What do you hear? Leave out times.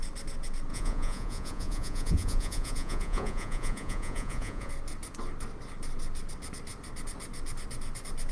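Felt-tip marker colouring in on paper, scratching in rapid back-and-forth strokes.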